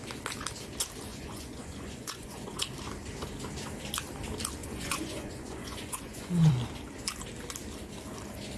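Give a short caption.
Close-up chewing and biting of meat eaten off the bone by hand, with wet mouth clicks and smacks throughout.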